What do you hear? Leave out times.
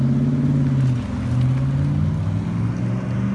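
Big American V8 and V10 engines from a convoy of Dodge performance cars rumble at low revs as the cars roll past.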